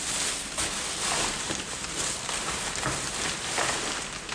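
Kitchen clatter: light knocks and rustling of utensils and objects being handled, with one loud thump near the end.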